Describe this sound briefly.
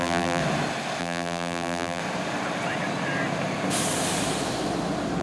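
Several CSX diesel locomotives rumbling past at low speed, their engines running steadily.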